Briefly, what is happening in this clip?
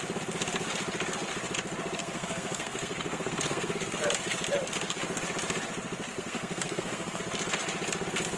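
Small drum concrete mixer running steadily with a concrete mix tumbling in the turning drum.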